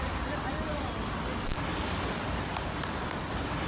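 Steady city traffic hum, with one sharp, loud knock a little before halfway and three quick lighter clicks near the end.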